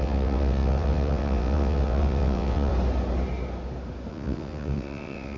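Steady low rumble of a railway locomotive running, which drops away about four seconds in, leaving a quieter, uneven background.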